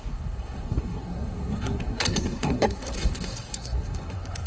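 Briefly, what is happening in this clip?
Small steel mounting hardware (bolts and lock washers) clinking and rattling as it is handled in its plastic bag and fitted to metal seat belt receiver brackets, with scattered sharp clicks, over a steady low rumble.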